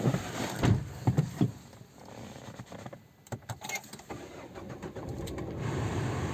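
Car door shutting with a heavy thud about half a second in, followed by a few knocks and clicks; then the car's engine, started by its push-button starter, catches about five and a half seconds in and settles into a steady idle.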